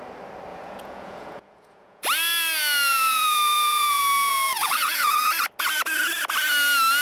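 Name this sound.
air grinder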